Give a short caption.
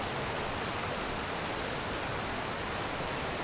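Shallow, fast mountain river rushing over rocks and gravel in small rapids.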